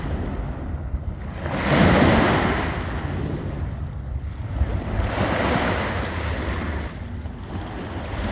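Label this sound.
ocean waves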